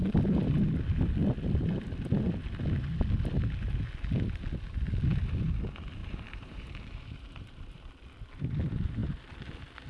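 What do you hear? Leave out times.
Wind buffeting the microphone outdoors.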